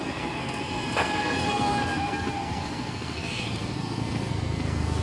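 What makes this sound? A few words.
engine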